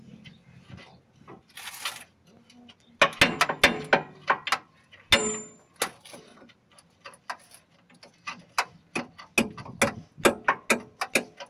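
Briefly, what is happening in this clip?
Hammer blows and steel clanks from tools working on a truck's front leaf-spring mounting.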